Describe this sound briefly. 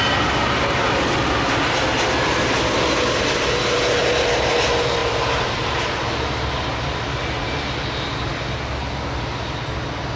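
Twin-engine Airbus A320-family airliner landing.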